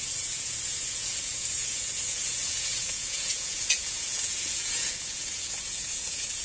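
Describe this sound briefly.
Marinated chicken legs sizzling over a charcoal grill, a steady hiss broken by about six sharp clicks or pops spread through it.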